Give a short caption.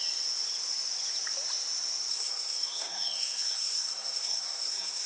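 Steady high-pitched drone of an insect chorus.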